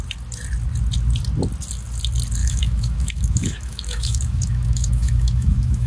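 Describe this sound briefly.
Water dripping and splashing: a long run of small, quick splashes and drips over a steady low rumble.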